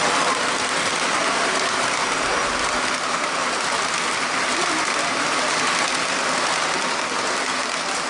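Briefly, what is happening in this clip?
Steady background noise of a busy exhibition hall, with H0-scale model trains running on the layout and faint scattered clicking.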